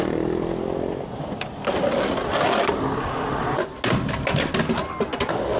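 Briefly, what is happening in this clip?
Skateboard wheels rolling on rough pavement, with several sharp clacks of the board's tail popping and the board landing and hitting concrete.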